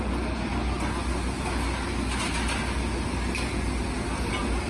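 Hydraulic press power unit running with a steady low hum. A few faint short high-pitched chirps come about halfway through.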